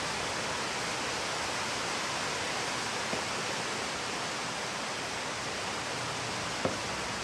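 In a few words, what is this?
hiss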